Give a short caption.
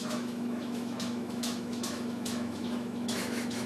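Schnauzer puppy panting and whimpering in short, irregular bursts, over a steady low hum.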